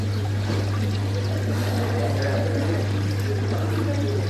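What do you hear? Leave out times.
Steady low electrical hum under a continuous trickling, running-water-like noise and an indistinct murmur.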